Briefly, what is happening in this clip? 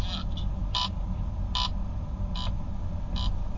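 Car driving at road speed, heard from inside the cabin: a steady low road and engine rumble.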